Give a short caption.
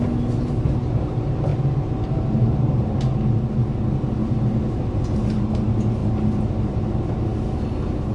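Inside a diesel railcar running slowly as it draws into a station and comes to a stop: a steady engine and running hum with a few held tones, and occasional clicks from the wheels and car body.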